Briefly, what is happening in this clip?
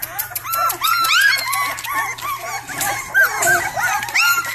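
A litter of three-and-a-half-week-old Rottweiler puppies yipping and whining, several at once, in short high squeaky cries that rise and fall.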